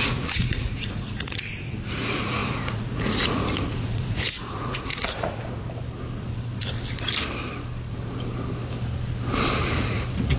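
Irregular light metallic clicks and short scrapes as a carburetor slide, its jet needle and the needle retaining plate are handled and shifted in gloved fingers, over a steady low hum.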